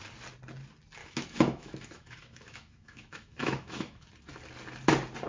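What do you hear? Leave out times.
Plastic shipping bag crinkling and crackling unevenly as it is slit with a utility knife and pulled open by hand, with a few sharper, louder crackles.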